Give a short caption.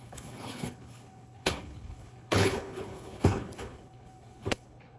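Kitchen clatter as baked English muffins are handled: a handful of sharp knocks and clanks of a metal sheet pan and metal spatula.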